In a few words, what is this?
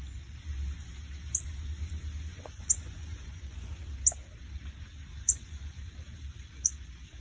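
songbird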